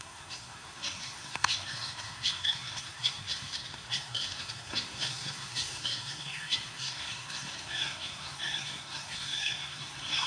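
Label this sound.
bird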